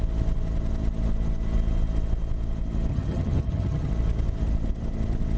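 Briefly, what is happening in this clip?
Military helicopter in flight, its engine and rotor running at a steady, loud drone, heard from inside the cabin.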